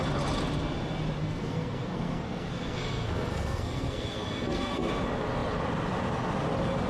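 Steady low rumble of vehicle traffic in a street.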